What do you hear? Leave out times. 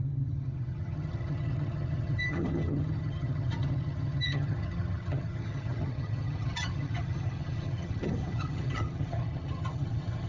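Pickup truck engine idling steadily, with three sharp knocks over it while a gooseneck horse trailer is hooked up to the hitch in the truck bed.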